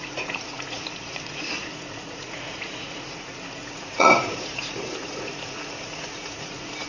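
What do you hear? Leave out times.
Butter frothing and bubbling in a steel pan as it cooks down into ghee, with a faint crackle under a steady hum. A steel ladle taps and scrapes against the pan.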